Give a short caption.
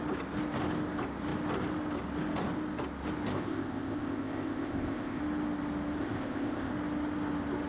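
Heavy vehicle running with a steady droning hum, broken by scattered sharp knocks and clunks.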